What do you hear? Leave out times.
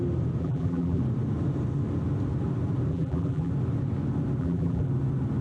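Audi S4 B8 facelift's supercharged 3.0-litre V6, tuned to Stage 2+ with an X-pipe exhaust and APR intake, accelerating hard, heard from inside the cabin.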